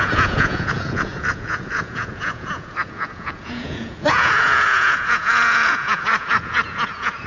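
A man's manic cackling laugh, Joker-style, in quick repeated bursts. A second loud burst comes about four and a half seconds in.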